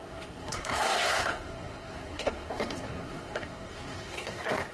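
Sliding paper trimmer's blade run along its rail, slicing through 80 lb cardstock in a short rasp about a second in, followed by a few light clicks and quick paper rustles as the cut pieces are handled.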